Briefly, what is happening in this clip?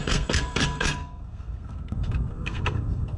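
Ratcheting hand tool working screws in a metal electrical box.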